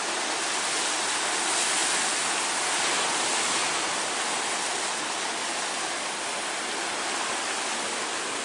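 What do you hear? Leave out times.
Heavy ocean surf.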